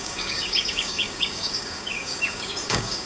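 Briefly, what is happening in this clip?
Honeybees from an opened hive buzzing, the sound coming and going in short spells.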